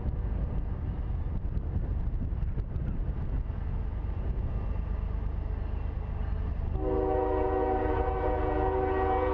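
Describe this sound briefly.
Multi-chime air horn on the lead locomotive of an approaching Canadian Pacific freight train, CP 8809, a GE ES44AC. It sounds two long blasts.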